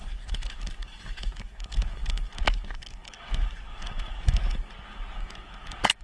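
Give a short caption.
Mountain bike descending a dirt trail at speed, heard from an onboard camera: wind and vibration rumbling on the microphone and tyres hissing over dirt.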